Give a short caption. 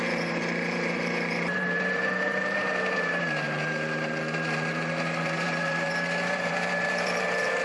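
Engines of tracked armoured vehicles running as they drive along a road: a steady low drone with a thin high whine above it, its pitch changing abruptly several times.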